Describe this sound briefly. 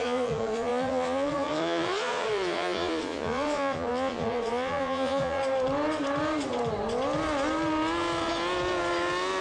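Kawasaki stunt motorcycle's engine held high in the revs while the rider balances wheelies, its pitch rising and falling with the throttle.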